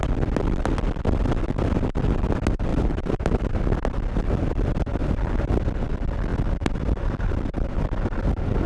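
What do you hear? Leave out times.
Steady wind rush on the microphone over the 2017 Harley-Davidson Road Glide Special's Milwaukee-Eight V-twin running at freeway speed. The noise is loud and unbroken, heaviest in the low end.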